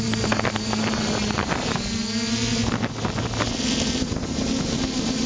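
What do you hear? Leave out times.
S500 quadcopter's electric motors and propellers whining in flight, the pitch gliding up and down as the throttle changes, with wind noise on the onboard camera's microphone.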